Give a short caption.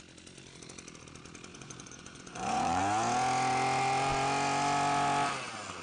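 Maruyama BC21 21cc two-stroke brushcutter engine on a test run. It idles.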